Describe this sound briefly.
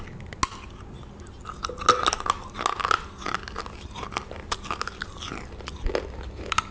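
Biting and chewing pieces of a baked clay pot, close to a lapel microphone: irregular sharp crunches and crackles that keep coming throughout.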